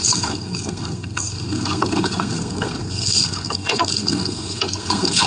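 Small wooden fishing banca's hull and gear knocking a few sharp times over a steady low rumble and water noise while a gill net is hauled aboard by hand.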